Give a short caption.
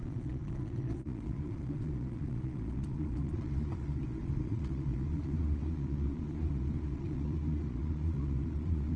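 Cabin noise inside a Boeing 787-9 as it taxis: a steady low rumble from the engines and the rolling wheels, growing slightly louder.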